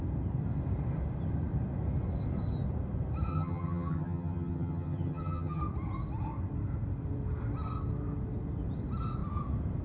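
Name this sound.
bird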